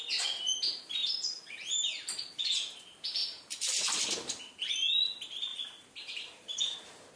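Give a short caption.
European goldfinch singing in a cage: a continuous stream of quick, bright twittering chirps and trills.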